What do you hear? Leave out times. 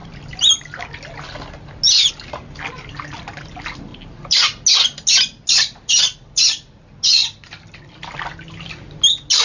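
Baby monkeys squealing in short, high-pitched cries, some alone and some in quick runs of four to six, while being washed in a basin of water.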